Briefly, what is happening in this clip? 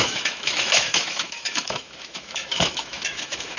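Steel plate armour clanking and rattling as two armoured fighters spar.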